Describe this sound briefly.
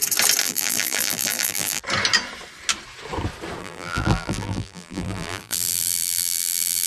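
Tightening the sway bar end link on an RV's rear suspension. There are scattered metal clicks and clinks of a hand wrench.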